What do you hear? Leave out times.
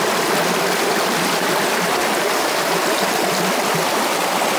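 Shallow, rocky creek rushing and splashing over rock ledges in small rapids: a steady, unbroken sound of running water.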